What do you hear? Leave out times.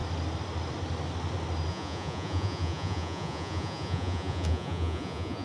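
Tugboat's diesel engines running with a steady low rumble as the tug pushes a barge past.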